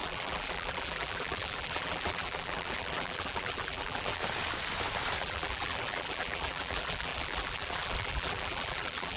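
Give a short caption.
Steady rain falling on a tent's fabric: an even hiss made of many small, close-packed drop hits, holding at the same strength throughout.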